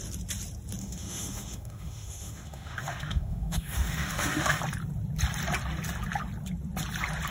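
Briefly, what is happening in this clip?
A garden rake dragged through shallow, muddy creek water and debris: repeated irregular strokes of sloshing, splashing and scraping as leaves and sticks are pulled out of the water.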